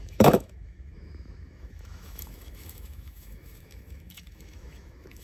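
Dry pine needles crackling and rustling as a hand rummages through them, with small scattered clicks. A short, loud noise about half a second in stands out above it.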